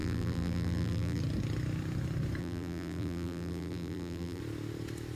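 A motor engine running steadily out of view, getting quieter from about one and a half seconds in as it draws away.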